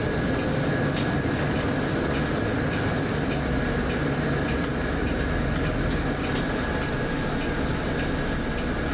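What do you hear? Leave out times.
Cabin noise inside a Volvo B8RLE city bus under way: a steady diesel engine hum and road noise, with a thin steady high tone and a few faint ticks and rattles.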